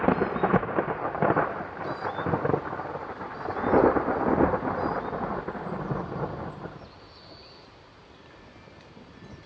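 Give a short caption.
Thunder rumbling.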